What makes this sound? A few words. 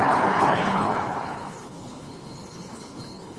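ambience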